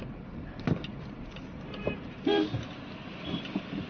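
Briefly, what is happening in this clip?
Car running, heard from inside the cabin as it pulls out onto a slushy road: a steady low engine and road rumble with scattered clicks and knocks.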